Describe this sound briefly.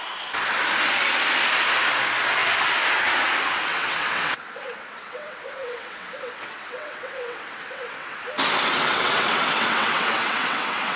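Town street ambience in cut-together clips: traffic noise of passing cars, loud in two stretches.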